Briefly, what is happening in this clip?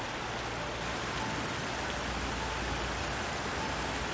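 Floodwater rushing across a flooded street.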